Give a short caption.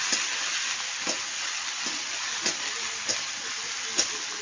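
Sticks of potato sizzling as they stir-fry in a kadai, with a steady hiss and irregular clinks of the spatula against the pan as they are stirred and turned.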